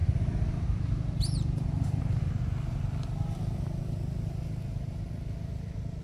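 A small motorcycle engine running nearby, a steady low pulsing rumble that slowly fades. A single short high chirp sounds about a second in.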